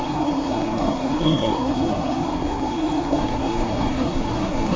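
Cabin sound of a trolleybus under way: a steady electrical hum over road and running noise. A short high tone sounds about one and a half seconds in.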